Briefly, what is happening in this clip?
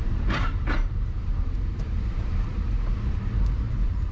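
Car on the move: a loud, steady low rumble of engine and road noise.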